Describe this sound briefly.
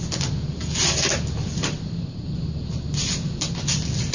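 Flat cardboard sheets and packing being handled and lifted out of a cardboard box: a series of short rustles and scrapes, about half a dozen, over a steady low hum.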